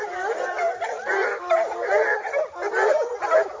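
A pack of hunting hounds baying and howling, several dogs at once in overlapping drawn-out bawls that rise and fall in pitch.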